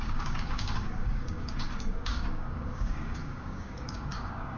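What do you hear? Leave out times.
Typing on a computer keyboard.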